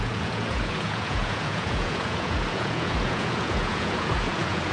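Steady rushing noise of creek water flowing, even and unbroken.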